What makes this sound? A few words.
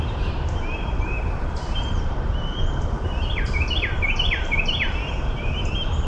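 bird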